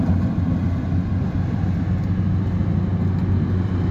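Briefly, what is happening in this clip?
Yanmar AW70 rice combine harvester running while it harvests, its diesel engine making a loud, steady drone.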